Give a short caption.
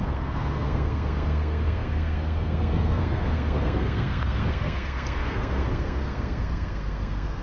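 Steady road traffic on a busy city avenue, cars and buses passing with a constant low rumble.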